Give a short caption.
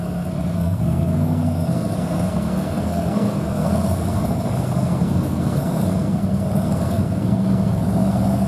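Engine of a lifted GMC mega truck on tractor tyres running and revving up and down under load as it crawls through a mud hole.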